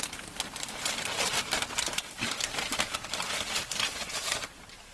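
Close rustling and crinkling with many small clicks and taps, as of a leather jacket moving and hands handling things. It dies down about four and a half seconds in.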